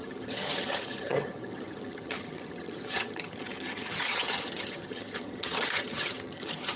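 Gloved hands pressing raw ground meat into a parchment-paper-lined loaf pan: quiet squishing of the meat and crinkling of the paper and vinyl gloves, with one sharp tap about a second in.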